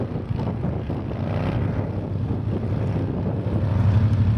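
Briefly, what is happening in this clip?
A jon boat's outboard motor runs hard.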